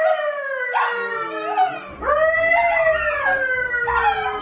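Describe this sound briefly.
A yellow Labrador and a brown poodle howling along with a man.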